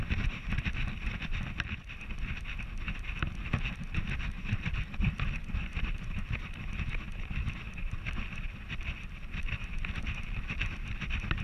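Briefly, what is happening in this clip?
Rubbing and jostling noise from an action camera strapped to a border collie's harness as the dog moves, with small knocks throughout.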